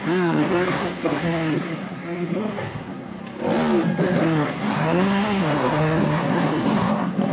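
Dirt bike engine revving up and down again and again as it is throttled over logs in a muddy water crossing. Its tyres splash through the water about three and a half seconds in.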